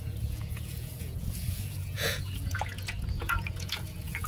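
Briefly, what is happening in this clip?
Wet handling sounds from small fish being picked out of a wet fishing net and moving in a shallow metal pan of water: many scattered short clicks, drips and squishes over a low steady rumble.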